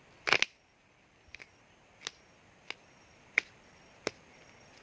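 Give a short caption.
Sharp, irregular cracks and snaps of a cut tree trunk being rocked and pushed to loosen it from the ground.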